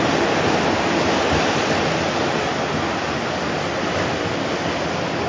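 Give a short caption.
Ocean surf.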